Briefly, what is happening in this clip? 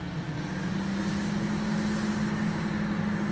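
Claas self-propelled forage harvester running while chopping maize, a steady heavy engine drone.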